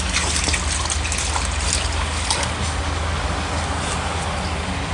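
Shallow woodland brook trickling steadily, with a few small splashes and clicks in the first few seconds.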